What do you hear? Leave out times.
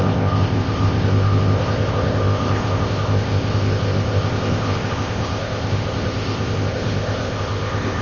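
Engine-driven blower of a hail simulator running steadily at speed, pushing simulated hail out through a wide flexible hose.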